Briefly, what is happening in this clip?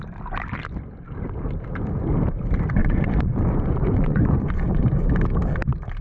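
Water sloshing and gurgling hard against the camera, with a heavy low rumble and many small clicks and pops.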